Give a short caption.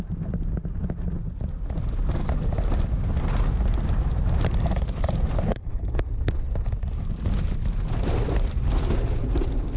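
Mahindra Bolero driving through a shallow rocky stream: a steady low engine rumble with wind on the microphone and water splashing.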